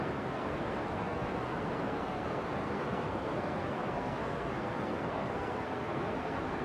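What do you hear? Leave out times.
Steady, unbroken rushing hiss of steam venting from the Pisciarelli fumarole.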